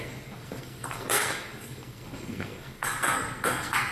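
Table tennis ball clicking off the paddles and the table: a single hit about a second in, then a quick run of four near the end as a rally starts.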